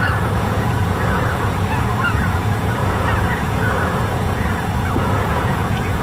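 A distant flock of geese honking: many faint, short, overlapping calls over a low steady background rumble.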